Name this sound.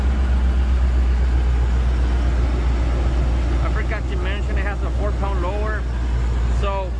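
truck engine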